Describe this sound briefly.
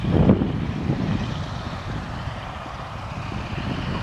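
Stearman biplane's radial engine running at low power as it taxis, its propeller turning over.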